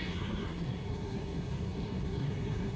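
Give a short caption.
Steady low rumble of street traffic.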